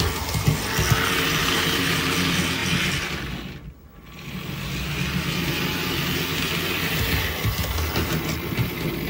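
Bachmann HO-scale GP9 model locomotive running along the track, its small electric motor and gear drive whirring steadily. The sound drops out briefly about three and a half seconds in, then resumes.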